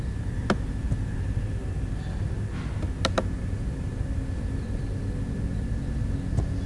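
Computer mouse clicking: one click, then a quick double click a few seconds later, then a fainter click near the end. Under it runs a steady low rumble with a faint high whine.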